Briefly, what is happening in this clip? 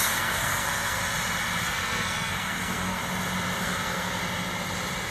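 John Deere self-propelled crop sprayer's diesel engine running steadily as the machine drives across the field with its booms out.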